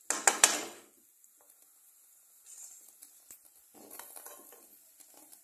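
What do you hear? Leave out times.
Wooden spatula stirring and scraping chopped onions and spices around a frying pan, in short scrapes.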